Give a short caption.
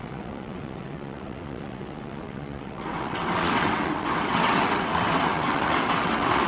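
Kintetsu 2430-series electric train pulling into the platform.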